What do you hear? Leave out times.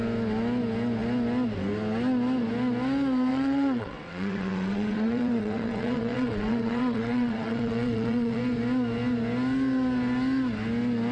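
Snowmobile engine running hard at high, wavering revs, heard from on board the sled.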